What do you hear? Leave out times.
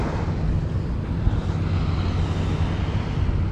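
Wind on the microphone and small waves washing onto a beach, swelling softly now and then, over a steady low hum.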